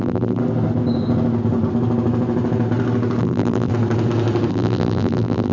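An engine idling steadily, an even hum that holds one pitch throughout.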